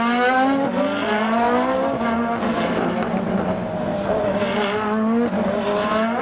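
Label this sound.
race car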